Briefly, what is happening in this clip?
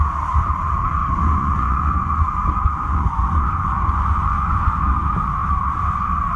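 Steady wind rush buffeting a camera rigged on the kite lines, with a constant high whistling hum over a low rumble.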